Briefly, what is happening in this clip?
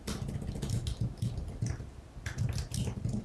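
Typing on a computer keyboard: an irregular run of quiet key clicks with brief pauses between bursts.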